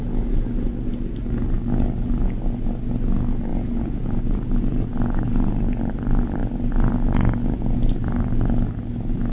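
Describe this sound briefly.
A kitten purring steadily as it is petted, with frequent short rustles and scratches from kittens wrestling on a fluffy blanket.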